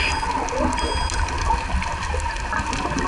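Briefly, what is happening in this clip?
Scuba diver breathing through a regulator underwater.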